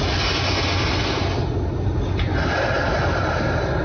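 Slow, deep breathing during a yoga pose: a long, soft breath for about the first second and a half, then a second long breath from about two and a half seconds in, both faint.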